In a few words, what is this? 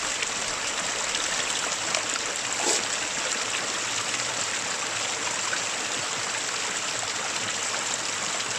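stream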